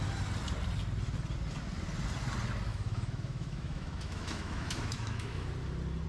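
Road traffic running close by, with a motorbike engine most prominent, and a few sharp clicks about two-thirds of the way in.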